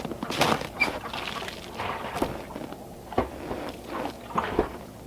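Footsteps crunching in snow, a quick run of steps at first that grows fainter, then a few scattered crunches.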